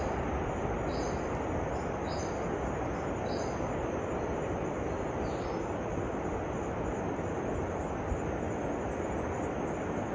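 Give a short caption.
Waterfall rushing steadily while birds call over it.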